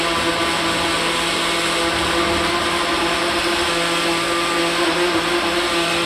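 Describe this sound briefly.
Countertop blender running steadily at one constant pitch as it blends a drink.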